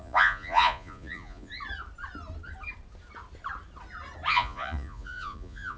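Several English Cocker Spaniel puppies whining and yipping, many short squeaky calls in quick succession.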